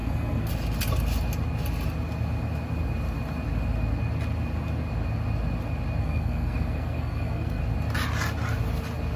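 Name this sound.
kitchen scale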